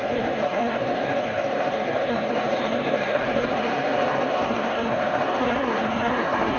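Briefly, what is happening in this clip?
Automatic straight-seam welding machine laying a continuous arc weld: a steady, unbroken buzzing hiss over a constant low hum.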